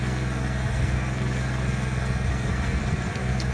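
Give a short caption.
Engine running steadily at a constant speed, driving an E.W. Wachs 3-inch de-watering trash pump.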